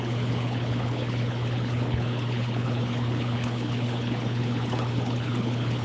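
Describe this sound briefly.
Aquarium filtration in a fish store: steady water trickling and air bubbling from the tanks, over a constant low hum of the pumps.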